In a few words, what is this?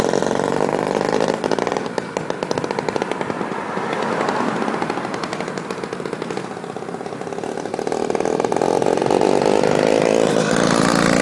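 motorized bicycle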